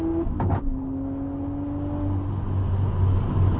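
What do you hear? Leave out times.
Audi B5 RS4's tuned 2.7-litre twin-turbo V6 under hard acceleration, heard from inside the car, its note rising through the gears.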